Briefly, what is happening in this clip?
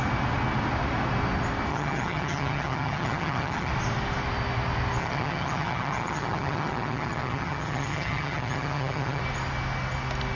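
Steady low mechanical hum over a broad rushing background noise, with a faint high whine.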